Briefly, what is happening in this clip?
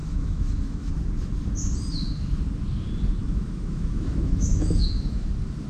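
A stray cat purring as its throat is stroked: a steady low rumble.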